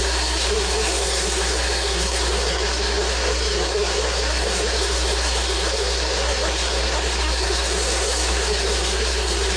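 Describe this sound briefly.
A steady mechanical hum with hiss, unchanging throughout, like a fan or appliance running in a small room.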